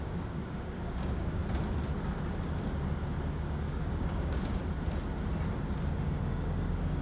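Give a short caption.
Inside a 2007 Nissan Diesel Space Runner RP city bus under way: its diesel engine and road noise run as a steady rumble through the cabin.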